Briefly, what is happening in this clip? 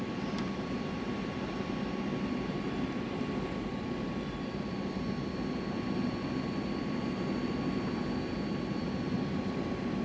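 Steady cabin noise of a Boeing 737-800 jet airliner on final approach to landing: engine and airflow noise with a thin steady whine over it, heard from inside the passenger cabin.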